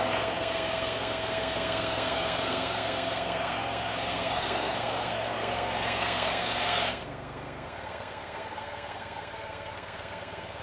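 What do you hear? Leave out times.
Portable pressure washer with a small air-cooled petrol engine running steadily.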